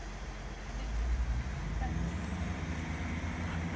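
Class 66 diesel locomotive's two-stroke V12 engine running; its sound grows louder about a second in and then holds a steady note.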